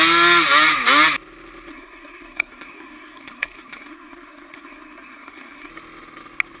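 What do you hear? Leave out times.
Yamaha Banshee quad's two-stroke twin engine revving hard.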